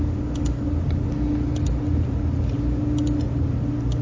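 Scattered clicks of computer keys typed one-handed, mostly in quick pairs, about six times, over a low steady hum.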